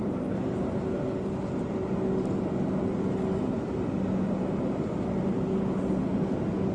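Motor barge's diesel engine running steadily as the barge moves slowly ahead: a constant low hum with a fixed tone.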